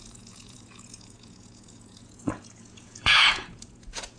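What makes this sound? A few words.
pouring drink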